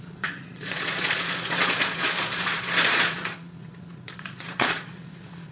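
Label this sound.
plastic bag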